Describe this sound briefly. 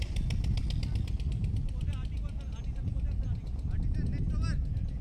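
Open-air ambience at a cricket ground.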